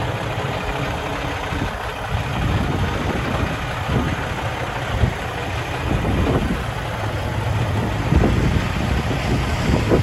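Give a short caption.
Kenworth T680 semi truck's diesel engine idling steadily.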